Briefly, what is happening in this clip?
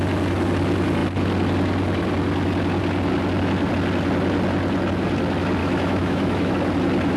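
Ilyushin Il-14T's Shvetsov ASh-82T fourteen-cylinder radial piston engine running steadily on the ground, its exhaust and propeller heard from close by.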